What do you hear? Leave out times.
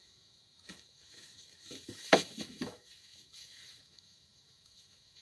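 Scattered soft rustling and handling noises.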